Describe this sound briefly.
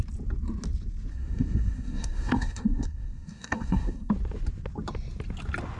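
Scattered small knocks and clicks of fishing line and tackle being handled on a plastic kayak, over a steady low rumble of wind and water.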